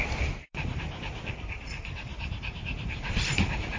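A small dog panting, over a low rumble of wind on the microphone.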